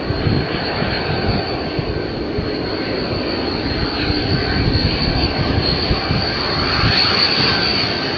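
Twin Rolls-Royce Dart turboprop engines of a Hawker Siddeley Andover C1 with its undercarriage down, a steady high whine over the propeller noise. The sound grows louder as the aircraft comes closer and is loudest about seven seconds in.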